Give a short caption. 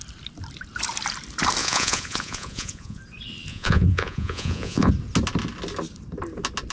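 Scattered knocks and bumps on a kayak's hull, with water sloshing around the boat.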